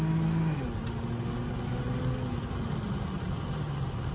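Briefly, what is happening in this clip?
Infiniti G35x's 3.5-litre V6 accelerating.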